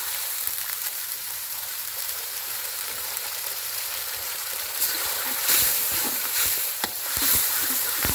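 Blended chili paste sizzling as it fries in oil in a metal wok. A spoon stirs it, with several short scrapes and knocks against the pan in the second half.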